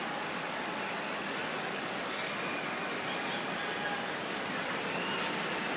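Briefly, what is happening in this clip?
Large stadium crowd making a steady din of voices and cheering.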